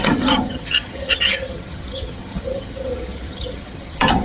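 Open-ended steel spanner clinking against the clutch linkage of a Ferguson TE20 tractor as it is worked onto the pinch bolt: a quick run of light metal clicks in the first second and a half, then one sharper clink near the end.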